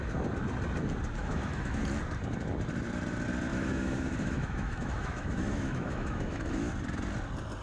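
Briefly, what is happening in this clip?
Dirt bike engine revving repeatedly under hard riding.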